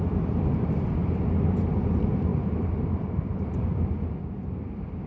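Steady low rumble of a Shinkansen bullet train's passenger cabin while the train is moving, easing off slightly near the end.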